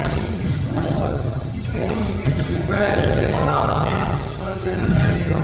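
Sparring in a large hall: gloved punches and kicks landing with dull thuds, the strongest about five seconds in, with bare feet on the wooden floor and voices of onlookers in the background.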